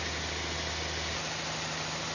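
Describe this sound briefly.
Sawmill band saw machinery running steadily: a constant low hum with a steady tone above it under an even mechanical noise.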